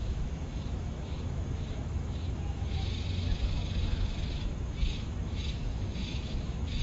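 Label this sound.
insect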